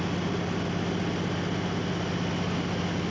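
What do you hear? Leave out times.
Floatplane engine and propeller droning steadily in flight, heard from inside the cabin, with a constant low hum and a steady rush of air over it.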